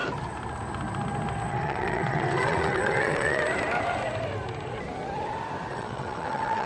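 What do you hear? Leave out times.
Traxxas X-Maxx electric RC monster truck's motor and drivetrain whining, the pitch rising and falling as it speeds up and slows down.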